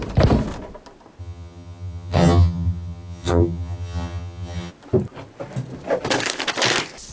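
A few light knocks, then a heavy thump about two seconds in and a sharper knock a second later. Near the end, papers rustle and crumple as they are stuffed into a black bag.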